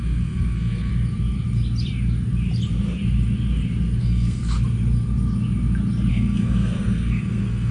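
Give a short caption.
Outdoor ambience: a steady low rumble of wind on the microphone, with scattered small birds chirping and a few faint clicks.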